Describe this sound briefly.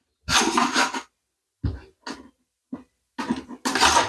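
Metal putty knives and a pry tool scraping and working behind a wooden baseboard to pry it from the wall, in short irregular bursts with brief pauses between them.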